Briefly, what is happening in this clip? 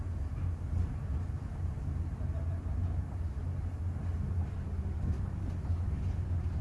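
Rubber-tyred automated guideway train of the Nanko Port Town Line running along its concrete guideway, heard from inside the front car.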